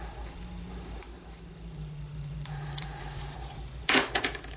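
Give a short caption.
Small clicks and faint scraping of a hand instrument working excess cement off a zirconia implant crown and its titanium insert.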